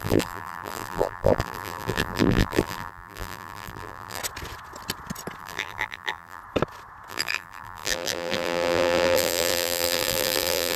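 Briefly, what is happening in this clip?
Stick (arc) welding of thick steel plates.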